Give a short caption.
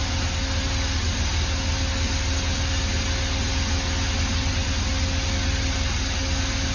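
Pedrazzoli Bend Master 75 CNC tube bender powered up and standing at rest, its power unit giving a constant hum: a low drone with a steady mid-pitched tone and an even hiss over it.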